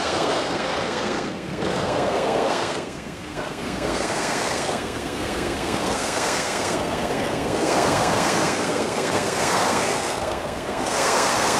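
Wind rushing over the camera microphone during a tandem parachute descent: a loud, steady rush that dips briefly every few seconds.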